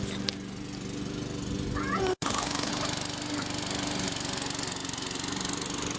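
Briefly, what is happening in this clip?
Walk-behind gasoline lawn mower engine running steadily with an even hum.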